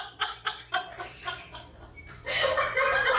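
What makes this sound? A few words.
laughter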